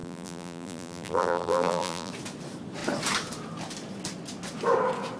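A dog giving short, pitched whining yelps: a pair about one and a half seconds in and another pair near the end, with a brief rustle between.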